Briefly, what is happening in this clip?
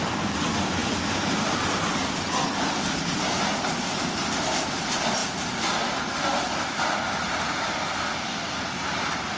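Long freight train of covered grain hopper wagons rolling past close by: a loud, steady rumble of wheels on rails.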